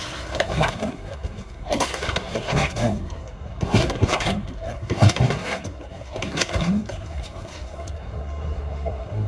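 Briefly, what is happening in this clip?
Dirty water gurgling, sloshing and splashing in the rodding eye of a blocked drain as a rod or jetting lance is worked in it, over a low steady hum.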